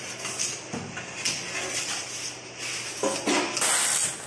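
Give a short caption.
Scattered knocks, clicks and scraping as metal parts of a stainless-steel machine are handled and adjusted.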